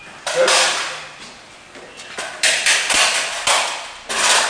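Rifle shots on an indoor firing range: one shot about half a second in, then a quick run of about five shots a couple of seconds later, each followed by a short echo.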